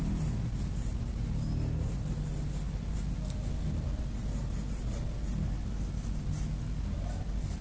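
Fine-tip marker pen scratching on drawing paper in many short, light strokes.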